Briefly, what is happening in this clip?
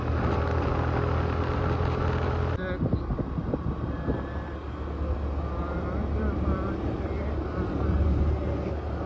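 A motorcycle engine running steadily as it is ridden along a road, with wind and road noise.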